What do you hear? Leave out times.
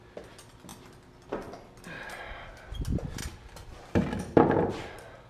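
Footsteps and knocks of wood on plywood stair treads and subfloor as a cut block of lumber is handled.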